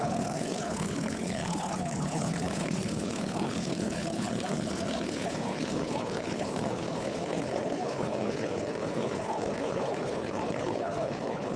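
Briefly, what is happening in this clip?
Several 6–7 horsepower ketinting long-tail racing boat engines running at full throttle together, a dense droning whine whose pitches keep bending up and down as the boats race past.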